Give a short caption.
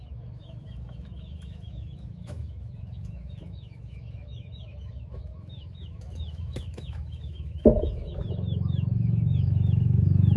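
Farmyard chickens clucking, over a steady high chirping that repeats quickly.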